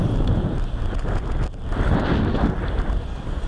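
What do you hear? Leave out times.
Wind buffeting the microphone of a camera riding on a moving recumbent trike, a loud, dense rumble, mixed with the trike's tyres rolling on the asphalt path.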